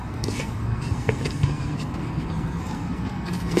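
Light taps and scrapes of a hand handling a cardboard box and its inner tray, over a steady low hum.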